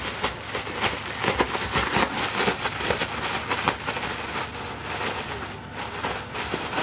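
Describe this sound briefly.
Plastic air-cushion packing bag crinkling and crackling irregularly as a small dog bites it and pushes it across a carpet.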